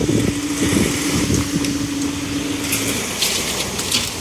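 Level crossing barriers rising to upright with a steady hum from the barrier mechanism, which stops about three seconds in as they finish. A car then drives over the crossing near the end.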